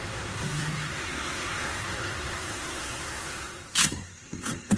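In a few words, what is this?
gas burner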